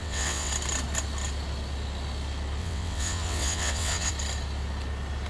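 Yanmar mini excavator running with a steady low engine hum. Twice, each time for about a second, a loud high hiss with a squealing edge rises over it.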